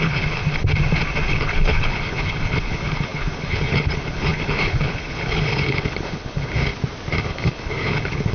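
Scattered light clicks and knocks from handling a baitcasting rod and reel, over a faint low rumble.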